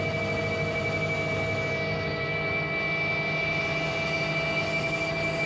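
Helicopter in cruise flight heard from inside the cockpit: the turbine engines and rotor make a steady high whine over a low drone.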